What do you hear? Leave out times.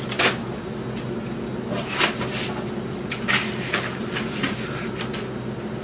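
Chopsticks and a metal ladle clinking and scraping against a shallow pan and small dishes, in short scattered clicks, over a steady low hum.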